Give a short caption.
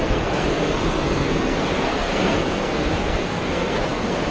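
Ocean surf breaking on the rocks at the foot of the cliffs, a steady wash of noise, with wind buffeting the microphone.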